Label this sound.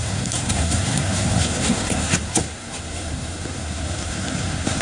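axe carving wood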